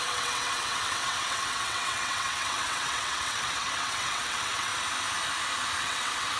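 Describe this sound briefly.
Handheld power tool and its dust extractor running continuously while cutting MDF.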